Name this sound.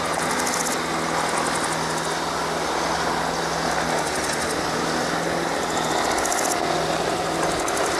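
engine hum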